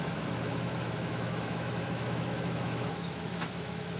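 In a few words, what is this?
engine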